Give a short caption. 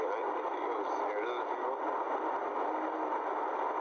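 Loud, steady hiss of a police car's back-seat recording.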